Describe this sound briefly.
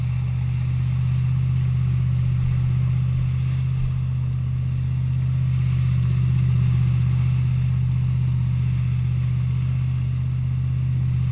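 Wake boat's inboard engine running at a steady speed, heard as one unchanging low drone, over the rushing wash of its wake.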